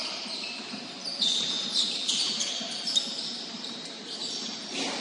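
Basketball shoes squeaking on a hardwood gym floor during play, with a ball bouncing and a few players' voices. The squeaks come thickest between about one and a half and three seconds in.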